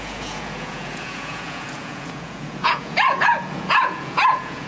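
Samoyed puppy vocalising at another dog, a quick run of about six short, high yips and barks that each drop in pitch, starting about three seconds in.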